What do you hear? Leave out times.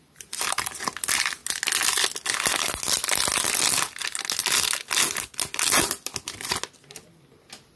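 Foil wrapper of a 2013 Topps Mini baseball card pack being torn open and crinkled by hand. A few sharp crackles come first.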